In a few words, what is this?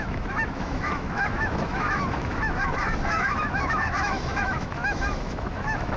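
geese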